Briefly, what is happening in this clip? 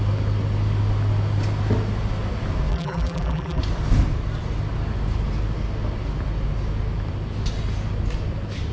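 A motor vehicle driving, heard from inside: a steady low engine drone over road noise, with scattered small knocks and rattles.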